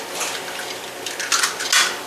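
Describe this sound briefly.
Scattered clicks and knocks of kitchen handling.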